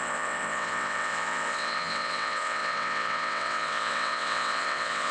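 Winch on a bow-measuring rig being cranked to draw the string of a heavy English war bow: a loud, steady mechanical rattle that starts suddenly about a third of half a second in.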